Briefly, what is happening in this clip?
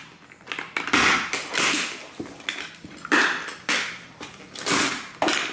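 Cowboy boots stomping on and grinding model train buildings, crunching and crackling the broken pieces underfoot in a long run of irregular stomps.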